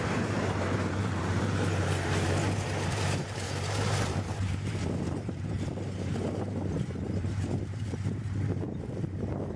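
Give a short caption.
Ursus C-360 3P tractor's four-cylinder diesel engine running steadily under load while pulling a hay rake.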